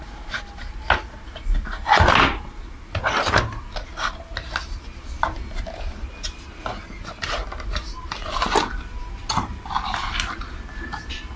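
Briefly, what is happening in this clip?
Clear plastic pickup packaging being handled and opened: intermittent crinkling, scraping and clicking.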